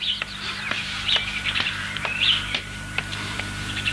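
Birds chirping in short calls, with footsteps on brick paving about twice a second, over a faint steady hum.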